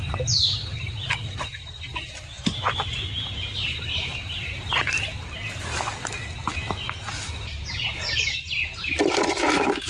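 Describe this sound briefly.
High, short chirping calls now and then over scattered clicks and rustling.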